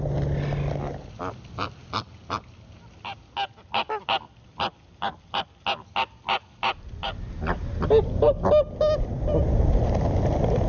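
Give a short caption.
American flamingos honking, a series of short goose-like calls.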